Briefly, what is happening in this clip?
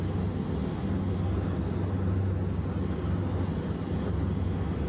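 Brazing torch flame burning with a steady rushing noise, heating the brazed copper joint of a liquid line solenoid valve to melt the braze and unsweat it.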